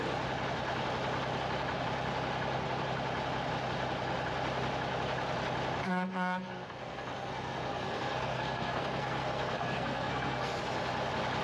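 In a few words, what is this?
truck engine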